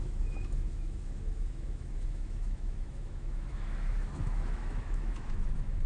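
Car interior noise while driving: a steady low engine and road rumble, with a rushing noise that swells about four seconds in and fades again.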